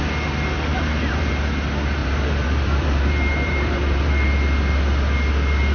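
Steady low rumble under the faint, even hubbub of a large crowd walking and murmuring in a wide open courtyard.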